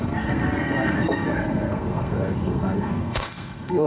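A single sharp rifle shot fired through the scope about three and a half seconds in, the loudest sound. Before it, a rooster crows in the background during the first second and a half, over a steady low rumble.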